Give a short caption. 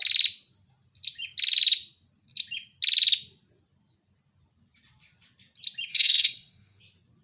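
Caged female red-headed prenjak calling.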